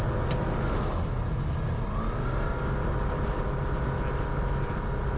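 Grob G109B motorglider's Rotax 912 flat-four engine and constant-speed propeller running steadily, heard from inside the cockpit. The engine note dips briefly about half a second in and comes back up.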